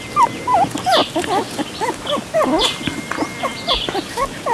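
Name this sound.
puppy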